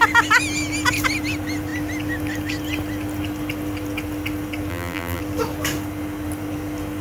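Tabby cat lapping water from a bowl, faint soft laps about four a second, over a steady hum. About half a second in, a brief run of high, wavering animal calls.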